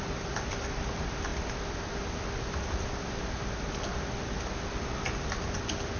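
Typing on a computer keyboard: short key clicks in small irregular bursts with pauses between them, over a steady background hum.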